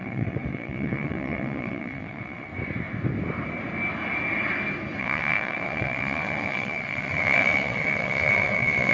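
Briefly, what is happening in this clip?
Jet engines of an Air India Airbus A320-family airliner on landing approach with gear down, a rumble and a steady high whine growing louder as it nears.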